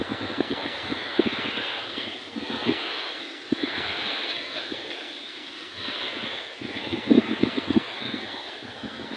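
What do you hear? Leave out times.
Outdoor ambience.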